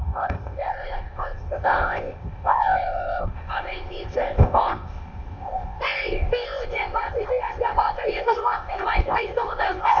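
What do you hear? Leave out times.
Children's high-pitched voices shouting and squealing during a play fight, with a few short smacks.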